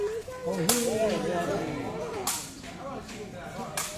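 Sharp cracks of a sepak takraw ball being kicked during a rally, two strikes about a second and a half apart.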